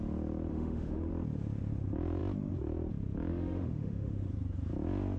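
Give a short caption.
Honda XR400's single-cylinder four-stroke engine on a dirt bike being ridden, its pitch rising and falling continually with the throttle, over frequent knocks and clatter from the bike on rough ground.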